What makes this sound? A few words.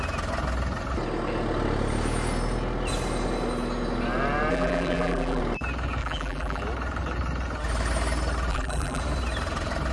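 cow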